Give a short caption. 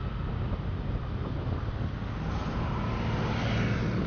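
Highway traffic heard from a moving scooter: a steady rumble of engines and tyres from trucks, cars and motorbikes.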